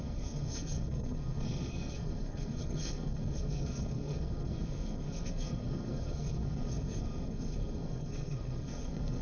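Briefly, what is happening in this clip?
Wooden pencil writing on paper: faint, scattered scratching strokes.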